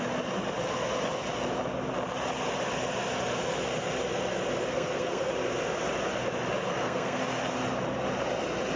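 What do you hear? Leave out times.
Bobcat S595 skid steer loader's 74 HP Doosan diesel running steadily with an even hum while the machine works its loader arms and drives.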